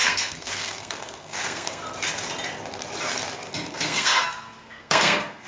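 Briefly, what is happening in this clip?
Lumps of charcoal clattering and scraping against the steel forge pan as they are piled onto a freshly lit fire, in a run of irregular crunches and knocks with a few sharp clanks.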